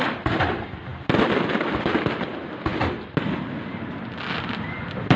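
Fireworks going off: a dense, continuous crackle broken by sharp bangs about once a second, the sharpest about five seconds in.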